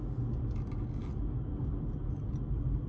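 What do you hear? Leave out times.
Steady low rumble of a car driving on the road, engine and tyre noise together.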